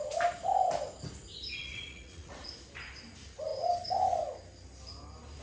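A dove cooing twice, each coo a short two-part phrase, about three seconds apart. Faint higher bird chirps come between the coos.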